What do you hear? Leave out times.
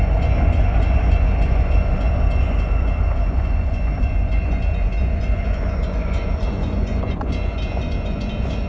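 Union Pacific diesel-electric freight locomotives running as they move past, with a steady low engine drone and the noise of wheels on the rails.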